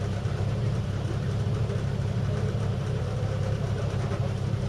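Competition car's engine idling steadily, heard from inside the cabin as a low, even hum.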